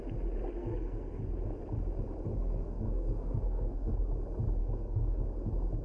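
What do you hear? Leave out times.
Underwater ambience.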